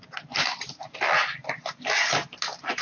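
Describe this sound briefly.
A hockey card box and its packs being opened by hand.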